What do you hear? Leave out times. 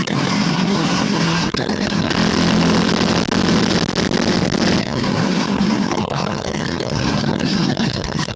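Small off-road buggy's engine running continuously as the buggy drives over grass, its engine speed shifting a little up and down.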